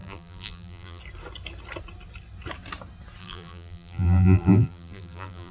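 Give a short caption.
A person chewing and smacking on a mouthful of barbecue chicken, rice and corn, with small wet mouth clicks throughout.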